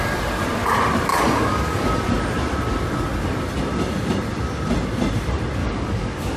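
Korail '신저항' resistance-control electric multiple unit rolling slowly alongside the platform with a steady rumble of wheels and running gear. About half a second in come two sharp clanks close together, then a faint high steady squeal for a few seconds.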